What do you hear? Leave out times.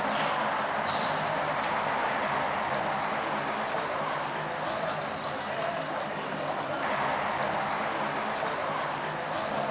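Busy city street ambience.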